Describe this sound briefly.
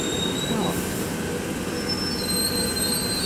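Alstom X'trapolis 100 electric train running past.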